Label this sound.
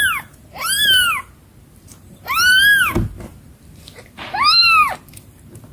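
cat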